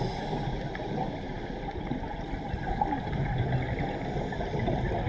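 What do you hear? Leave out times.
Underwater sound of a scuba diver exhaling through a regulator.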